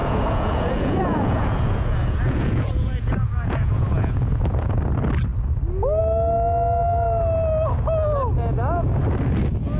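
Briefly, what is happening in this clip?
Loud, steady freefall wind roar buffeting the camera microphone during a tandem skydive, with wordless yells and whoops rising and falling over it.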